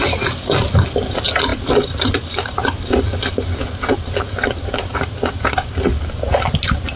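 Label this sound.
chewing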